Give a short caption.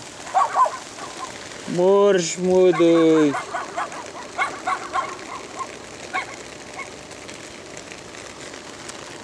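Short bursts of a person's voice.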